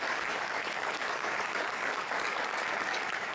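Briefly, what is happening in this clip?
Audience applauding in an auditorium after a speaker's thanks.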